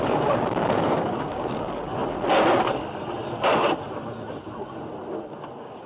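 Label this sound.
road noise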